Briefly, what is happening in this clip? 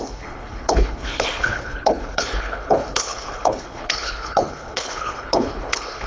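Table tennis ball being hit back and forth in a rally.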